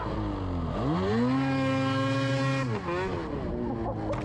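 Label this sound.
snowmobile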